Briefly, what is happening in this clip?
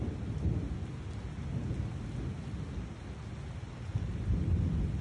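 Heavy rain falling on garden foliage and wet ground, with thunder rolling in several long low rumbles.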